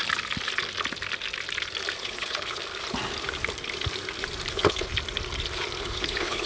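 Pieces of goose meat frying in hot goose fat in a cast kazan: a steady sizzle with crackling and a few sharp pops as the fatty pieces brown.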